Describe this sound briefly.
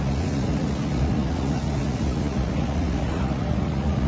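Steady low rumble of motor traffic, with engine hum and no distinct events.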